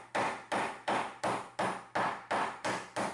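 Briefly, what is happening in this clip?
A wooden mallet striking a steel chisel to chop out a mortise in a wooden bench top.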